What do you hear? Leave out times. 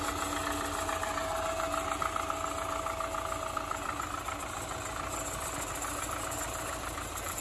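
MTZ-50 tractor's four-cylinder diesel engine running, a steady low rumble.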